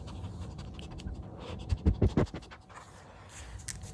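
A small dog panting right at the microphone, with a quick run of three or four loud knocks about two seconds in.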